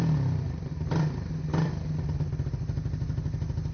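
Suzuki Raider Fi 150's single-cylinder engine running through an aftermarket black Indo muffler. It takes a few quick throttle blips in the first two seconds, then settles into a steady idle.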